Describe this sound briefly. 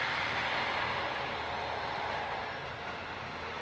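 KiHa 40 diesel railcar running past, its engine and wheels on the rails growing louder to a peak.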